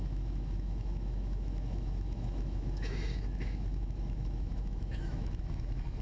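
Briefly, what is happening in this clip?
Steady low rumble of jet airliner cabin noise heard from a window seat.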